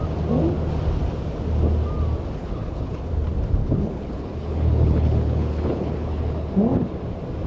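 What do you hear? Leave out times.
Heavy wind buffeting the microphone over rushing spray and surf, with the low drone of high-powered outboard boat engines running fast through rough water. The engine drone swells and fades.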